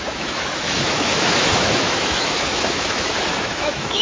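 Shallow sea surf washing in around the legs, a steady rush that swells about a second in and eases near the end.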